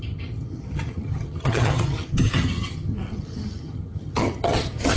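Plastic dinner plates knocking and clattering as they are taken down from a cupboard shelf, with one loud knock about halfway through and a quick run of clatters near the end.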